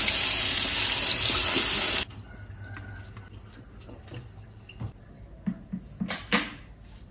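Kitchen tap running into a stainless steel sink as a rice cooker's inner lid is rinsed under it. The water stops abruptly a little under two and a half seconds in, followed by a few light clicks and knocks as the lid is handled.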